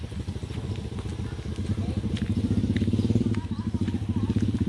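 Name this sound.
motorcycle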